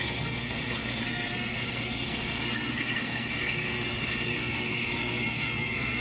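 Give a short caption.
Bandsaw running and its blade cutting slowly through a thick glued-up block of wood layers: a steady motor hum under a high whine from the cut that shifts slightly in pitch as the piece is turned along the curve.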